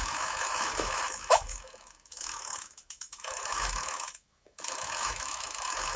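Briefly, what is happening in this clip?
A child's bicycle pedalled in place.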